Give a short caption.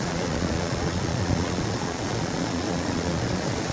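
Steady rush of a waterfall, with water pouring over a concrete weir below it.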